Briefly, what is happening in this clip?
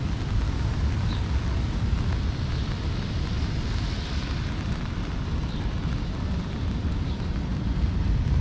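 Steady rain falling.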